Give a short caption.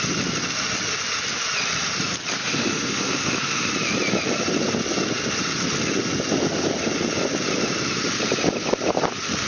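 HPI radio-controlled rock crawler's electric motor and gearbox whining steadily as it drives over grass, heard up close from a camera on the crawler.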